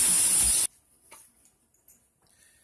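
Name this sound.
machine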